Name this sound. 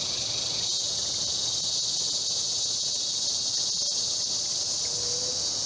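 insects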